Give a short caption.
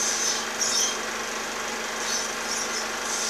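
Ospreys calling: series of short, high-pitched chirping whistles, coming in quick clusters with brief gaps between them, over a steady hum and hiss.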